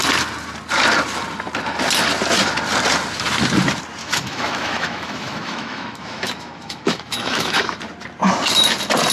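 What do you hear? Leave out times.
Rummaging through dumpster contents: irregular knocks, clatters and rustling as items are shifted and handled.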